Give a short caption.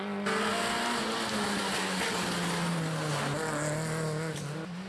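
Rally hatchbacks' engines revving hard through a junction, one car after another: the engine note rises and falls again and again as they brake, change gear and accelerate away.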